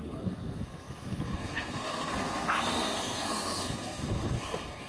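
Electric RC monster truck's motor whining, its pitch wavering up and down with the throttle, over a steady rumble of wind and handling noise on the microphone.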